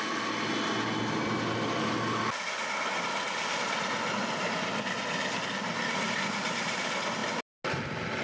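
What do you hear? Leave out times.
Combine harvester running in the field while harvesting rapeseed: a steady drone from the engine and threshing machinery.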